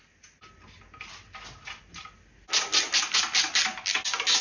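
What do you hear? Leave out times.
Scattered metal clinks and knocks as an oil pump is offered up to a BMW S38 engine block.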